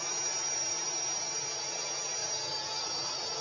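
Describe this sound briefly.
Electric drain-cleaning machine running with a steady motor whine while clearing a sink drain line packed with debris.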